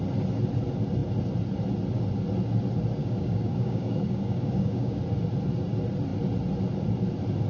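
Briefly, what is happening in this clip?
A steady motor hum, loud and unchanging, with a few faint clicks.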